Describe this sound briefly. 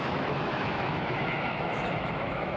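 Military jets flying overhead in a formation flyover: a steady rush of engine noise.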